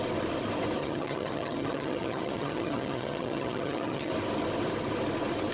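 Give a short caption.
Steady running hum of a double-boiler soap cooker heating a pot of hot-process soap.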